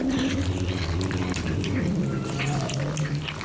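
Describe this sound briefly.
Cats chewing pieces of cooked chicken on a hard floor, with many small wet clicks and crunches.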